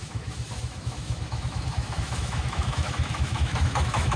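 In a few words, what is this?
farm truck engine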